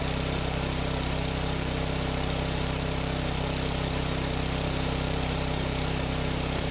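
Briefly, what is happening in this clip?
New 16 hp PowerMax small engine running steadily and fast, at about 4,000 rpm against its 3,600 rpm maximum: its governor is set too fast as it came out of the box.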